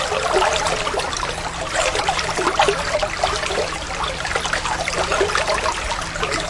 brook gurgling
Brook (small stream) flowing noisily, recorded on Zoom H2 in the south of sweden.